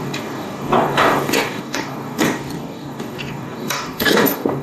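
Metal parts of a Bendix hydroboost brake booster clicking and knocking against each other as it is pulled apart by hand: a few sharp clicks about a second in, one more near the middle, and a short cluster near the end.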